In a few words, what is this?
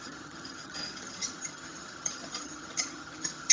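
jar lid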